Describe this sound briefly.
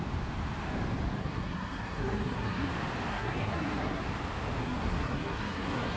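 Ocean surf breaking and washing up a sandy beach, a steady rushing noise, with wind buffeting the microphone.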